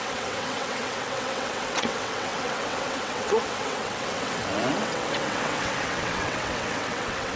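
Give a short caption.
Steady buzzing drone of a honeybee swarm, thousands of bees in the air and crawling over a hive's top bars.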